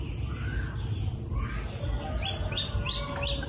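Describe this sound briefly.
Ducklings peeping.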